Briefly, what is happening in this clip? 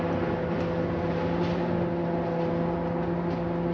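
A steady mechanical hum, one unchanging pitch with overtones, with a few faint clicks over it.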